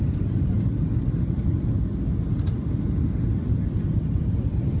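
Steady low rumble inside the cabin of a Boeing 737-700 on approach with flaps extended: its CFM56 jet engines and airflow over the wing.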